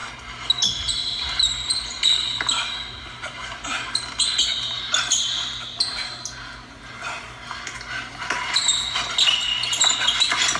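A basketball being dribbled on a hardwood gym floor, with repeated bounces, and sneakers squeaking in short high squeals as the players cut and shuffle. The squeaks come thickest about a second in and again near the end.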